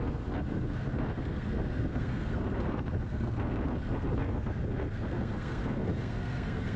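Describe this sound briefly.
Steady wind rush over the microphone of a moving motorcycle, with the 1982 Yamaha XS400 Maxim's air-cooled parallel-twin engine running underneath.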